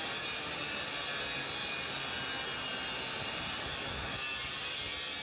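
A grinder cutting sheet metal: a loud, steady, high-pitched grinding hiss with the motor's whine held level throughout.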